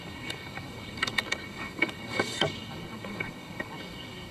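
A few short sharp clicks over a quiet background, with one much louder click about halfway through.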